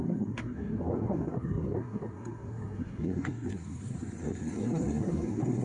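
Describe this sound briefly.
Wind buffeting an open microphone.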